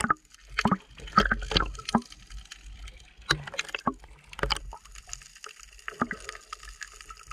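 Water splashing and sloshing in irregular strokes, about a dozen over a few seconds.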